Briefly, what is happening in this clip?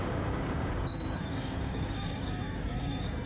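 Melbourne tram rolling slowly past with a steady low rumble.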